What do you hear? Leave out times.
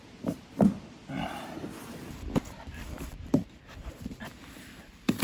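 Sharp cracks and snaps of poplar bark being pried loose and peeled off a felled log by hand.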